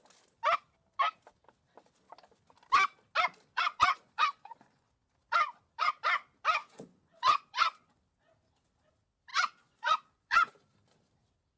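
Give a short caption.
Young podenco puppy yapping.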